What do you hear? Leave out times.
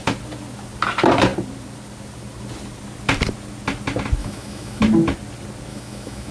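Handling noise: scattered clicks and knocks as a smartphone is touched, picked up and turned over on a wooden desk.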